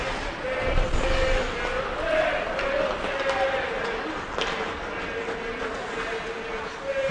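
Live ice hockey game sound: arena crowd noise with a long, wavering held tone from the stands, and a few sharp clacks of sticks and puck on the ice.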